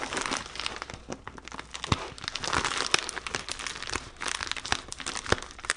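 White plastic poly mailer bag crinkling and rustling as it is handled and folded, in dense, irregular crackles.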